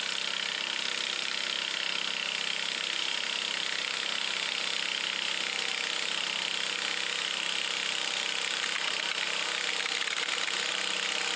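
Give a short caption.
Small garden tractor engines running steadily at idle.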